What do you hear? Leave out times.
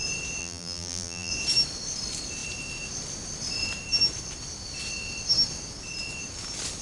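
Night insects calling.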